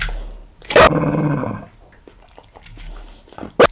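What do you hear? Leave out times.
Senior staffy mix dog giving a few short barks that cut off abruptly.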